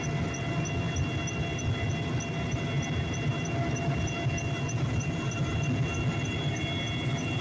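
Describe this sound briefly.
Helicopter engines and rotor heard from inside the cabin as it lifts off and climbs. A dense low rumble runs under several steady high whining tones, with a faint, fast, even ticking high up.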